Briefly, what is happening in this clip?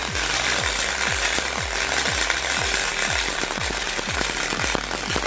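CO2 gas-shielded semi-automatic (MAG) welding arc on thick steel plate, crackling steadily through the final cap pass.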